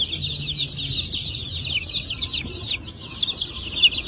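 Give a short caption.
A crowded brooder of chicks, including black Kadaknath chicks, cheeping continuously: a dense chorus of short, high, falling peeps.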